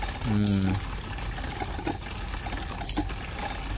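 Water pouring from a hand pump's spout into a bucket, a steady splashing stream.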